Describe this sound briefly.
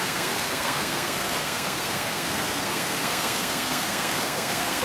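Glacial river water rushing in whitewater through a narrow rock gap under a natural stone arch: a steady, even rush of water noise.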